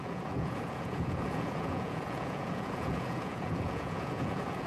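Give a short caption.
Steady low rumble of a vehicle driving in heavy rain, heard from inside the cab, with rain on the windshield.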